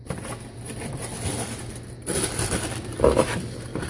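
Paper strip and its clear plastic backing sheet rustling and crinkling as they are handled, growing louder a little past halfway.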